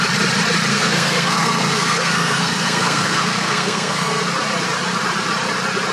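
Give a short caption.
A motor vehicle's engine running with a steady low hum, slowly fading.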